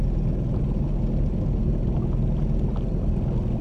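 A fishing boat's outboard motor running steadily at low trolling speed: an even, low hum.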